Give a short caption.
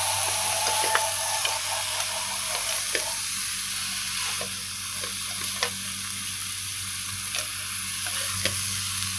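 Bean sprouts, fried tofu and oyster mushrooms sizzling steadily as they are stir-fried in a wok, with many small scrapes and taps of a spatula and chopsticks tossing them against the pan.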